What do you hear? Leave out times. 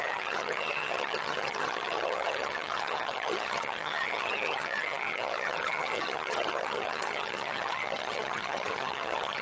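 Steady rush of a river flowing over shallows.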